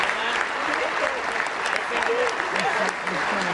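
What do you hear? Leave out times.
A large standing audience applauding steadily, with voices calling out here and there.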